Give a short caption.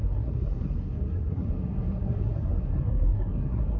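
Steady low rumble of a moving car heard from inside the cabin: engine and tyre noise on the road, with a few brief hisses over it.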